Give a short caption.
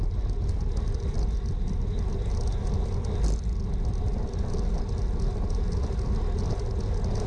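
Wind rushing over a GoPro's microphone on a road bike at racing speed, a steady loud rumble with road and bike noise underneath and a few sharp clicks.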